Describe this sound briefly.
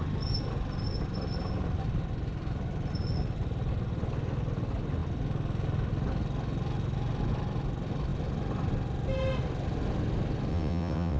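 A motor vehicle's engine running steadily under road and wind noise.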